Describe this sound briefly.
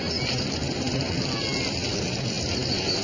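Steady outdoor background noise.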